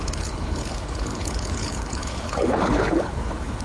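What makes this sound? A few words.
water splash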